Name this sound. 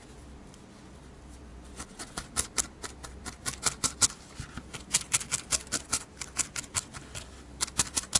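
felting needle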